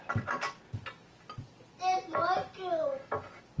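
A few light clicks and knocks as glued wooden pieces are clamped by hand, in the first second, then a high-pitched voice calling out for about a second.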